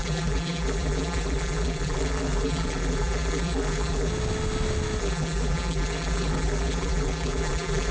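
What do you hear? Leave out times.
FPV model aircraft's motor and propeller running at a steady, unchanging pitch, a constant whine, picked up by the onboard camera over heavy wind rumble.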